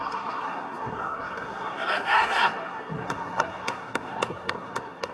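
Voices of an arena crowd during a taekwondo bout. A loud, high-pitched shout comes a little after one and a half seconds in. It is followed by a quick run of about nine sharp cracks over about two seconds.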